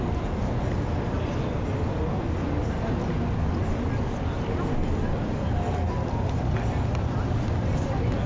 Soundscapes > Urban
Champs-Elysees
Street sounds, avenue des Champs-Élysées in Paris, France, April 10, 2025 at around 6:15 PM. Fifteen minutes, recorded at low level to preserve dynamics, no editing or post-processing. Traffic noises, people walking and talking in many languages, heavy pedestrian traffic, rush hour.